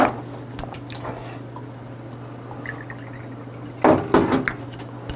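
Soju poured from a glass bottle into a small shot glass, a short burst of glugging and splashing about four seconds in. A light knock comes just after the start, and a steady low hum runs underneath.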